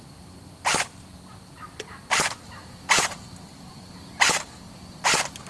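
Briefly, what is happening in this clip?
Colt M4A1 airsoft electric gun (AEG) firing single semi-automatic shots, each a short sharp crack.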